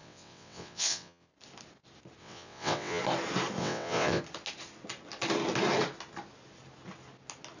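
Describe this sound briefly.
A cardboard shipping box being handled and opened: scrapes, rustles and knocks of cardboard in irregular bursts.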